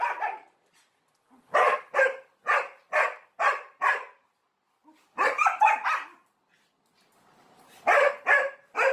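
A dog barking over and over in runs of three to six quick barks, about two or three a second, with short pauses between runs.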